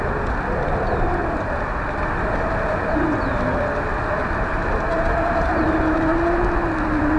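Steady wind rush buffeting the microphone of a kite-borne pocket camera, with a faint distant wavering drone from an ice cream truck, one held tone and then a lower one about five and a half seconds in.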